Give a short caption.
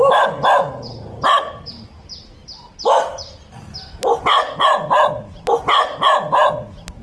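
A dog barking in sharp, loud barks. Some come singly and some in quick runs of several.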